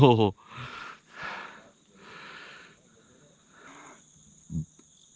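Insects keep up a steady high drone, and a second, pulsing insect call comes in about four and a half seconds in. A man's voice sounds briefly at the start, followed by breathy, whispery sounds and a single low thump near the end.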